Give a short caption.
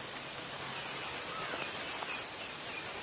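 Steady high-pitched insect chorus.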